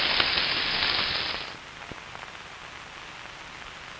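Fish sizzling in a pan of hot oil, a steady crackling sizzle that cuts off sharply about one and a half seconds in, leaving only faint hiss.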